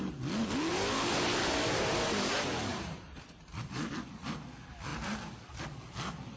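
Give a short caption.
V8 engine of a tube-chassis rock bouncer buggy revving hard and repeatedly under load, its pitch rising and falling again and again.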